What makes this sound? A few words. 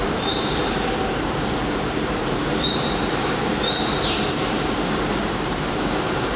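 room noise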